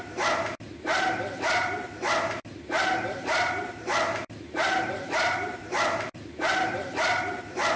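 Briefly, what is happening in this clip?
Dog barking in a quick warbling series of yelps that sounds like a whooping war cry.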